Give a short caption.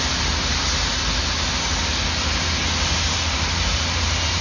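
New CFM56 high-bypass turbofan starting up.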